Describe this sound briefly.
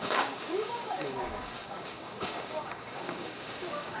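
A metal spoon stirring thick red chili seasoning sauce in a paper bowl, with a few sharp clicks as it knocks against the bowl.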